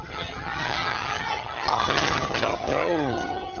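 Bowling ball landing on the lane with a knock and rolling with a low rumble, then crashing into the pins about two seconds in. Voices follow the hit, one sliding downward near the end.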